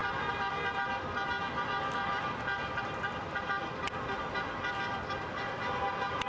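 Many car horns sounding at once over slow-moving street traffic, their overlapping steady tones blending into a continuous din, with two sharp clicks about three and a half seconds in and near the end.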